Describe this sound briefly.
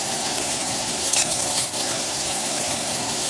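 T-bone steak and sliced onions sizzling in a hot pan: a steady frying crackle with a few louder pops.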